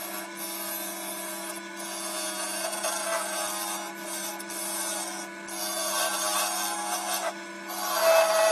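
A spindle gouge cutting an apple-wood blank spinning on a Record Power Coronet Herald wood lathe: a scraping cut that stops briefly several times as the tool comes off the wood, over the lathe's steady motor hum. The cut is loudest for a moment near the end.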